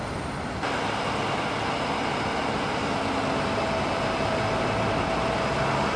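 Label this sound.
heavy machinery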